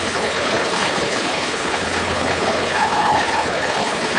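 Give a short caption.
Whistles on five-inch-gauge live-steam model locomotives sounding several times over a steady rushing hiss.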